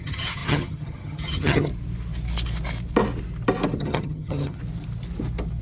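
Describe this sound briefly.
Gloved hands handling plastic inkjet printhead parts and ink tubes: scattered small clicks and rustles over a low steady hum.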